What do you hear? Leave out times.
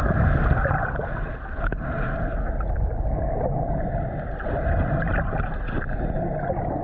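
Underwater sound picked up through an action camera's waterproof housing: a steady muffled hum with water rushing and gurgling underneath.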